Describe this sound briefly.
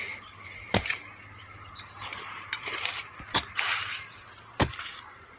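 Metal hoe blade chopping into hard, dry soil around a cassava root clump.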